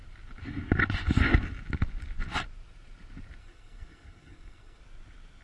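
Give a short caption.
A pickup truck engine idling steadily, apparently a lifted Ford Ranger.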